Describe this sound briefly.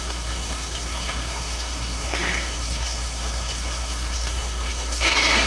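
Battered bacon strips frying in hot oil in a skillet.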